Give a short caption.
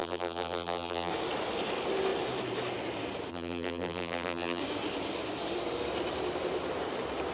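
Gauge 1 model train running on the layout's track: an electric locomotive hauling passenger coaches, a steady rumble of wheels on rails with a faint motor hum.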